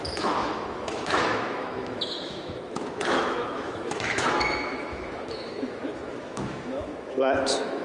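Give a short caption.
Squash rally.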